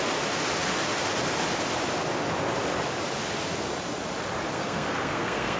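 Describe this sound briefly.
Ocean surf: waves washing in a steady hiss that slowly swells and eases.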